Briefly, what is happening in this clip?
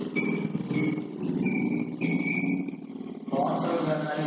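Chalk squeaking against a blackboard in five or six short writing strokes, each a brief high squeal, over a steady low rumble.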